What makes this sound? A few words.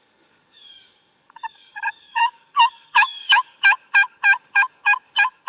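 turkey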